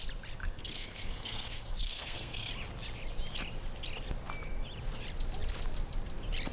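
Birds chirping and twittering in many short, scattered calls over a low steady background hum. A splash into the pond water dies away at the very start.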